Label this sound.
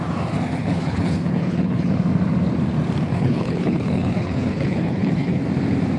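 motorcycle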